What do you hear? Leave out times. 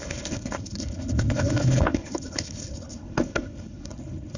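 Chunks of dry clay crumbling and breaking in wet hands over a tub of muddy water: a run of soft crackles and gritty crumbling as crumbs drop into the water.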